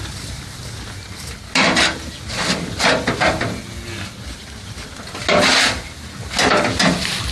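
Steel pitchfork tines scraping and clanking against a metal wheelbarrow tray as grass is forked out, a handful of sharp scrapes and knocks in two spells, some of them ringing briefly.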